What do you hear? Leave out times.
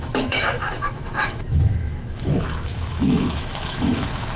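Puris deep-frying in hot oil in a metal wok, sizzling steadily.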